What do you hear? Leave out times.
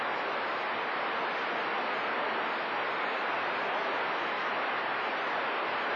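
Steady static hiss from a CB radio receiver on channel 28, squelch open, with no station coming through between skip transmissions.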